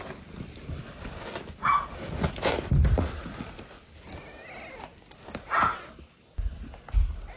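Newborn kittens giving short, high mewing cries a few times, with a loud low thump from handling about three seconds in.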